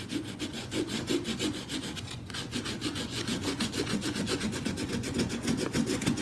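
Dried masking fluid (frisket) being rubbed off watercolour paper with a rubber pickup eraser, in quick, even back-and-forth scrubbing strokes of about eight a second.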